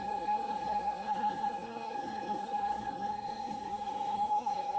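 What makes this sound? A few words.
stepper motor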